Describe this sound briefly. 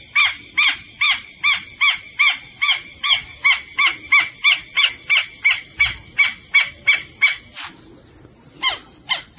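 Southern lapwing (quero-quero) alarm calls.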